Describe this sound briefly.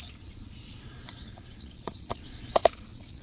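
Scattered light clicks and clinks from handling an open metal grinder, a clear plastic tube and rock salt crystals.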